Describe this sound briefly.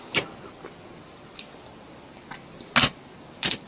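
A baked clay cup coated in white khadi clay paste being snapped apart by hand and bitten: scattered sharp cracks, clinks and crunches.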